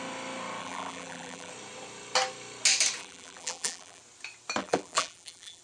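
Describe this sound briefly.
Hydraulic shop press running as it pushes the old bearing out of a Chevy six water pump housing.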